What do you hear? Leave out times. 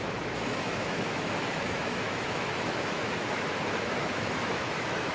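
Shallow river running over rocks and small rapids: a steady rush of water.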